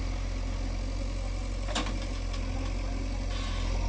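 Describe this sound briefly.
JCB backhoe loader's diesel engine running steadily while its digging arm works.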